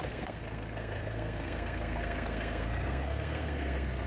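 Tata Vista car engine starting and settling into a steady idle, with the bonnet open and the radiator cap off. It runs slightly unevenly, which the owner puts down to the intake air system being left open.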